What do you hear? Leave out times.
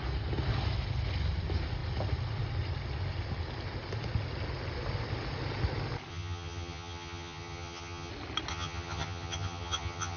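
Chicken frying and sizzling in a steel karahi while a wooden spatula stirs it.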